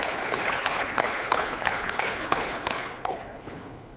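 Congregation applauding, a spread of many hand claps that thins out and dies away near the end.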